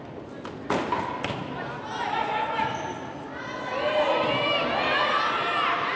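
Volleyball struck hard about a second in, with a second smack half a second later, the hits echoing in a gymnasium. Then players and spectators call and shout over the rally, growing louder toward the end.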